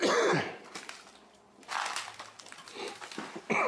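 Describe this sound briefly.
A person coughing several times.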